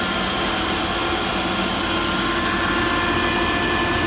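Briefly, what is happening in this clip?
Adicomp WIND 5-500 rotary screw air compressor running steadily: a constant mechanical drone with several steady whining tones.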